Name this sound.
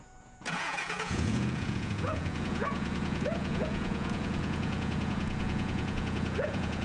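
truck engine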